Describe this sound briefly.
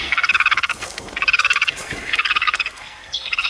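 White-tailed eagles (sea eagles) calling in short, repeated bursts of fast chattering notes, with brief pauses between the bursts.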